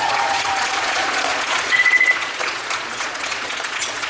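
Audience applauding in a hall, many hands clapping together, with a short high tone about two seconds in.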